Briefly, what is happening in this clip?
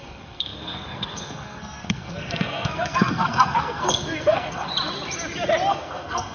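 A basketball being dribbled, thumping repeatedly on a hardwood gym floor, with sneakers squeaking briefly and often as players run the court.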